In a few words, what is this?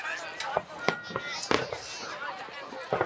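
fireworks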